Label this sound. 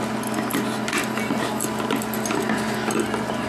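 screwdriver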